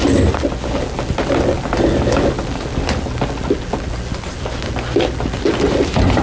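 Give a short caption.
Vinyl 45 playback of a live arm-wrestling match recording: short strained vocal sounds, one falling in pitch, scattered knocks and thumps, and shuffling over a steady low hum.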